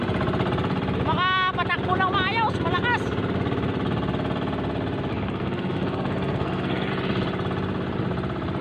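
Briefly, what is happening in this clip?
The engine of a motorized outrigger fishing boat (bangka) running steadily while the boat is under way.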